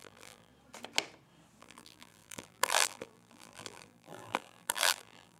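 Foil trading-card pack wrappers being cut open by hand, as a few short scratchy strokes. The loudest strokes come about three and five seconds in.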